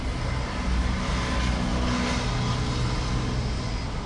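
Motor vehicle engine running steadily with a low hum, over a hiss of outdoor background noise.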